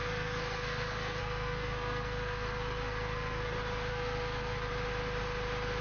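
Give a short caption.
Toyota 2AR four-cylinder engine idling with the AC compressor engaged while the system is charged with R134a: a steady hum with a constant mid-pitched whine. At idle the compressor is turning slowly, which the owner thinks may be holding the pressures below spec.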